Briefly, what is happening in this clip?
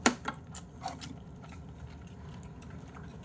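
Close-miked mukbang eating sounds: chewing and lip-smacking of braised chicken and rice, with scattered sharp clicks of chopsticks and a spoon against bowls.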